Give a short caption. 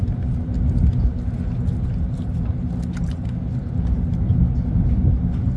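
Steady low drone of a ship's engine.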